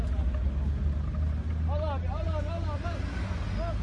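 A steady low engine rumble from emergency vehicles idling, with several people talking over it. One or more voices call out loudly about two seconds in.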